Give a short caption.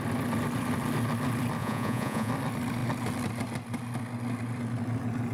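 Breville Sous Chef food processor motor running at a steady hum.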